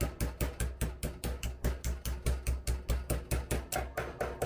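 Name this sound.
hammer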